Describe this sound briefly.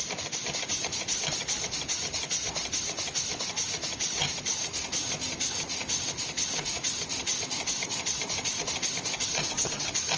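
Homemade model engine running steadily, with a fast, even rhythm of hissing puffs and light clicks from its slide and cam mechanism.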